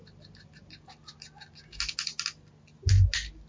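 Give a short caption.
Small metal and plastic parts of a Makita HM0811 demolition hammer being handled and fitted by hand, giving scattered clicks and light scrapes.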